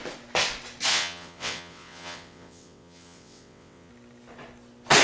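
A few short swishing handling sounds, then a loud sudden bang about five seconds in as a hinged side door of a Cooler Master Cosmos II PC case is swung shut.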